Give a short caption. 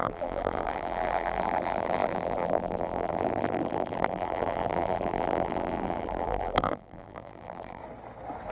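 Engines of 4x4 off-road vehicles driving through mud, loud and steady with the revs rising and falling.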